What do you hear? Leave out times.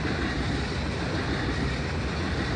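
Loaded rock train's open-top aggregate hopper cars rolling steadily past, a continuous wheel-on-rail rumble that does not let up.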